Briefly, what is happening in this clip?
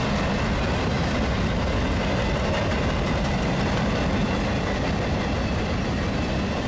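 Railroad cars of a passing train rolling by close at hand, a steady loud rumble with the clatter of wheels over the rails.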